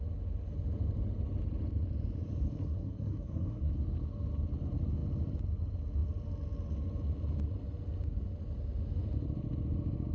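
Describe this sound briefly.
Honda NC700's parallel-twin engine running at low road speed through tight, leaned-over turns. Its note rises and falls a little with the throttle, over a steady low rumble.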